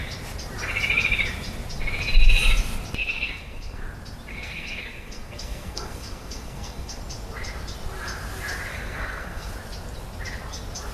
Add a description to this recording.
Afternoon walk in the woods of Zelem on a sunny day in April. You can hear frogs, birds, mosquitos and the wind. Recorded with Zoom H1